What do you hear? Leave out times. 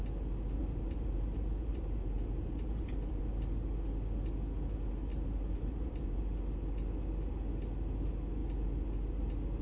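Steady low rumble of engine and road noise inside a moving truck's cab.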